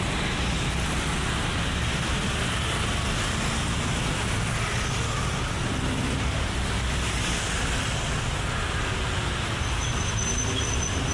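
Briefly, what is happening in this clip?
Road traffic noise: a steady rumble of passing vehicles, with no distinct horn or impact standing out.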